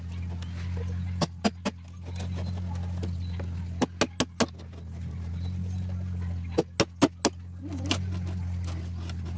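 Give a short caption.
Sharp, irregular knocks of a hatchet striking a bolo-type blade laid on green bamboo poles to split them, sometimes in quick runs of three to five blows. A steady low hum runs underneath.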